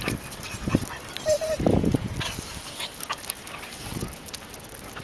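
Indian street dogs play-fighting close by: a short high whine about a second in, among several brief low rough noises.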